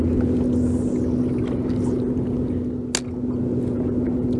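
Steady low hum on a fishing boat, holding one pitch, with one sharp click about three seconds in.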